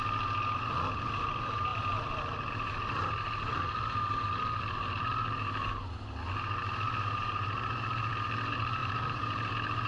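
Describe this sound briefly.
A motorboat's engine running at a steady, unchanging pitch while under way, over the rush of water along the hull and wake.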